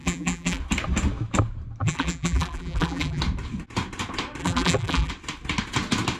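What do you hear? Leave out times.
Rapid airsoft gunfire.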